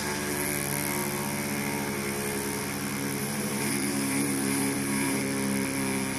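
Small electric drill running steadily and faintly as a blunted, worn drill bit bores through a broken steel screw stuck in a watch bezel's plug hole; it starts up right at the beginning.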